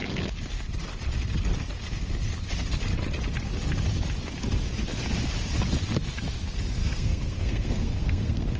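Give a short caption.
Mountain bike riding down a dirt trail: continuous wind buffeting the microphone over tyre noise on the ground and a constant light rattling of the bike.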